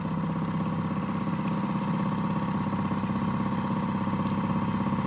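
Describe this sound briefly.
Boat's Mercury outboard motor running steadily at trolling speed, with water wash.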